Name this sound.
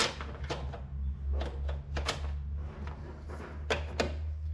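hardtop assembly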